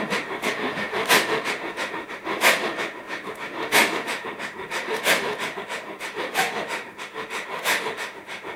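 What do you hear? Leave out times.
Narrow-gauge steam locomotive chuffing as it pulls its train away.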